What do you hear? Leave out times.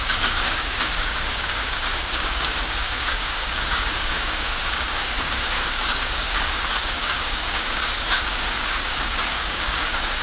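Steady rain falling on a tin roof: a dense, even patter with individual drops ticking out sharply here and there.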